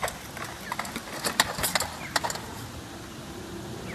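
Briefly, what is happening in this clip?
Kettler Kettcar Barcelona pedal go-kart rolling over a skatepark ramp, its wheels and frame rattling with a run of irregular sharp clicks and knocks over a steady low rumble.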